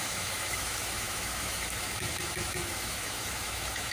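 Onions, curry leaves and chopped tomato frying in oil in an enamelled pot, a steady sizzle, with a few light clicks a little after two seconds in.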